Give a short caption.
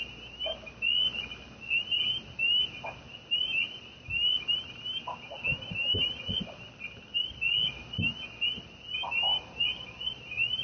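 Night chorus of frogs calling nonstop, many overlapping short, high, slightly rising peeps, with a few lower calls and soft low thumps scattered through.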